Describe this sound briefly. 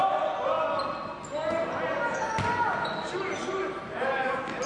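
A basketball bouncing on a gym court, with players' voices calling out over it. The sound echoes through a large hall.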